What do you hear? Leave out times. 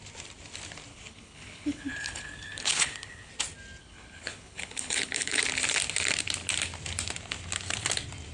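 Newspaper and plastic packaging crinkling and rustling as they are handled, with scattered clicks and taps.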